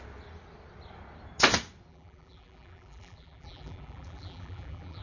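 Pneumatic nail gun firing once about one and a half seconds in, a sharp air-driven shot driving a nail into a plywood patch, followed by a few faint clicks.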